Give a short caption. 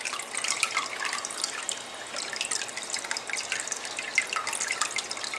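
A thin stream of water falling into a water-filled ceramic basin, a continuous trickle of many small drips and splashes.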